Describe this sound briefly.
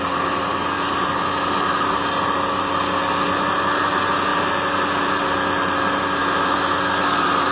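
Aerocruiser SA-1100 hovercraft's engine and ducted fan running steadily at cruise, with a heavy rush of air and water.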